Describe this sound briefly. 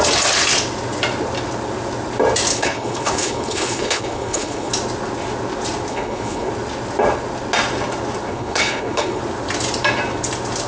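A spoon scraping and knocking against a glass baking dish as chopped cooked chicken is pushed into a pot of broth.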